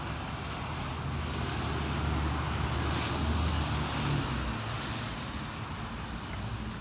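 A car engine running at low, steady speed, swelling in level around the middle and then easing back. A couple of sharp clicks come near the end.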